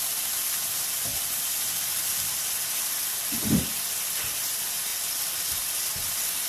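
Two steaks searing in olive oil and melting butter in a hot HexClad hybrid fry pan, giving a steady sizzle. A brief low thump about three seconds in.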